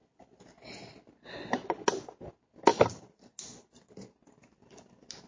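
Clear glue slime being squeezed and stretched by hand, giving irregular sticky squelches with small pops and clicks, busiest in the middle.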